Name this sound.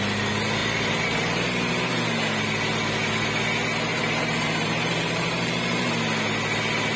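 scooter engine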